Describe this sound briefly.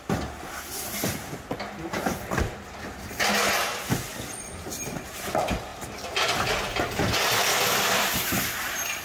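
Cardboard cartons being slid and stacked in a truck's cargo box.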